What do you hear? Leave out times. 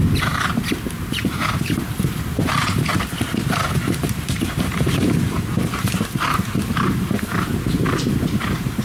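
Horse cantering on grass.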